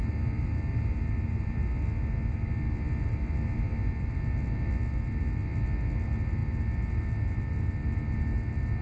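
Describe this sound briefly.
Boeing 737-800's CFM56 jet engines at climb power just after take-off, heard from inside the cabin over the wing: a steady loud rumble with a constant high whine.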